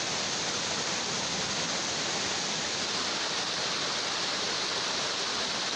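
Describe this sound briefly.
Steady rush of water from a mountain waterfall and river, an even hiss with no rhythm, its tone shifting slightly a few times.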